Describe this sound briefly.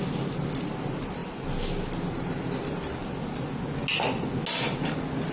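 Fingers scraping wet ground paste out of a steel mixer-grinder jar onto a steel plate.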